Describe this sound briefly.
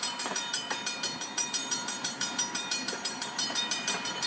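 Freight train of tank cars rolling past a grade crossing, steel wheels clicking over the rail joints, with the crossing signal's bell ringing in a fast, even rhythm throughout.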